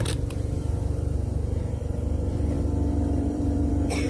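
A steady low hum and rumble with a faint steady tone, the background noise of a store interior. It opens with a few brief crinkles of a plastic wipes packet being set back on the shelf.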